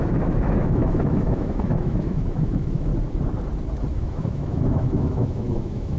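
Thunder rumbling over rain, a steady low rumble that eases off a little about halfway through.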